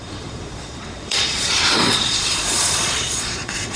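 A single sharp click about a third of the way in, then the faint swish of a picture book's paper page being turned by hand.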